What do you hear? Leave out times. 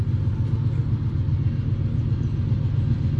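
GE BB40-9WM (Dash 9) diesel-electric locomotive approaching at the head of an empty ore train, its low engine rumble growing steadily louder.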